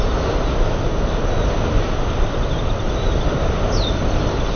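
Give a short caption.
Kilauea fissure lava fountain erupting.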